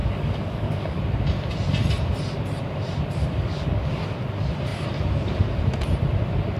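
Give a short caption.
Steady low background rumble.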